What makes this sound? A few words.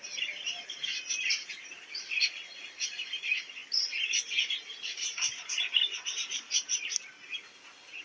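cockatiel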